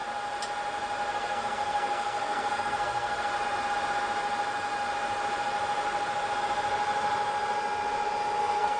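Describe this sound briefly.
BGA rework machine's hot-air heater blowers running steadily during the reflow heating stage.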